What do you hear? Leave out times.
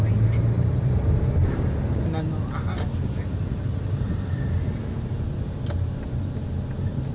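Steady low engine and road rumble of a car heard from inside its cabin while driving in city traffic.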